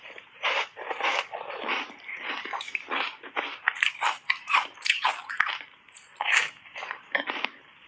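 Frozen foam ice bar coated in matcha and milk powder being bitten and chewed: a sharp crunching bite at the start, then a quick run of crisp crunches as the ice is chewed, thinning out near the end.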